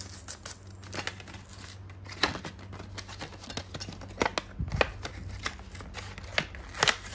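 A new Kai fruit knife being unpacked by hand: packaging rustling with an irregular string of sharp clicks and snaps, the loudest two near the end.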